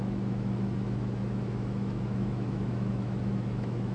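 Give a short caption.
Steady hum of electric shop fans running, with a couple of faint clicks from a screwdriver turning screws into the trimmer's plastic recoil housing.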